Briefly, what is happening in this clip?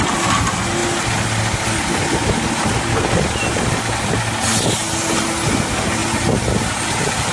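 Automated side-loader garbage truck running, its diesel engine hum steady under scattered knocks and rattles as the hydraulic arm lifts and empties a wheeled cart.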